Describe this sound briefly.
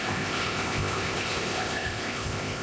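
Motor vehicle engines running steadily amid loud street noise.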